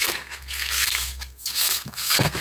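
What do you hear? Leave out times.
Clear plastic sleeve crinkling and rustling as a magazine is slid out of it, with a few light knocks and clicks in between.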